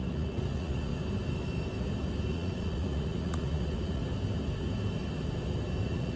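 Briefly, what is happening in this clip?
Steady background noise of running machinery: an even hiss and low hum with a faint high whine.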